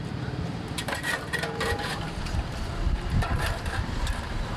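Steel ladles and spoons clinking against stainless-steel chutney containers and a steel bowl as chutney is spooned over a street-food dish: several short sharp clinks over a steady background din.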